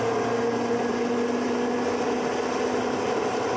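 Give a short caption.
Motorcycle engine running under way, heard from on board, its pitch slowly rising and falling with the throttle over a steady rush of road and wind noise.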